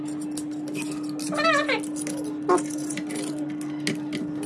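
Light clicks and clinks of small plastic and metal parts being handled as a 3D-printed probe housing is fitted and screwed to a 3D printer's printhead cover, over a steady low hum. A brief wavering tone sounds about one and a half seconds in.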